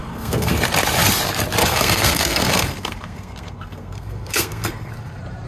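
Handling noise from collecting a parcel from a parcel locker: a crackling rustle for about two seconds, then a sharp click and a lighter one just after.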